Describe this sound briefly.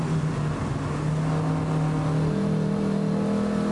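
Toyota MR2 race car's engine heard from inside the cabin, working hard on track.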